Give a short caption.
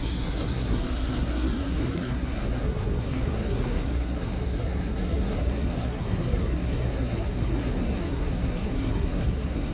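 Steady loud rush of fast-flowing shallow river current, with a deep rumble underneath.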